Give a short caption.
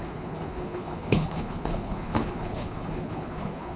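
Pliers pulling cut copper winding wire out of a ceiling fan stator's slots: irregular metallic clicks and scrapes as the running coil is removed. A steady low hum runs underneath.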